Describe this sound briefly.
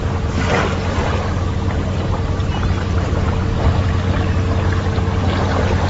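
Steady low hum of a boat's Suzuki 200 outboard motor idling, with a faint steady tone above it. A few brief hissy swells of wind or water noise come and go over it.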